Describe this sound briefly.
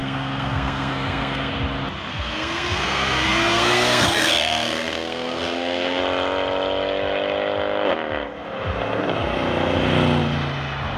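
Performance cars accelerating hard away one after another, each engine revving up through the gears.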